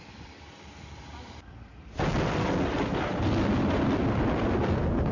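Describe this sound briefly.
Tyres hissing on a wet road as an SUV drives past.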